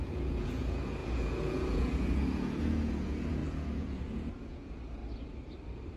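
A motor vehicle's engine running close by with a steady low rumble, which dies down about four and a half seconds in as the vehicle moves off.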